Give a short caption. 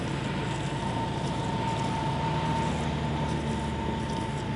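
Hand-pumped foam sprayer (AMMO NYC aerator) hissing out car-wash solution in a steady spray over a low steady hum.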